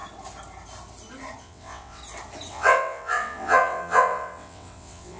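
A dog barking four times in quick succession, about three seconds in.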